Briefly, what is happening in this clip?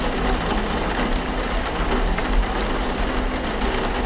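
Steady rain on a window pane: an even, unbroken hiss of falling drops, with a low steady hum underneath.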